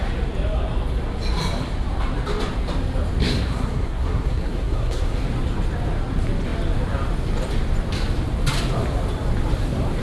新竹都城隍廟, Hsinchu City - in the temple
Walking in the square of the temple, Many street vendors
Hsinchu City, Taiwan